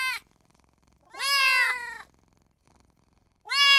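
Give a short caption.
Young kitten meowing over and over.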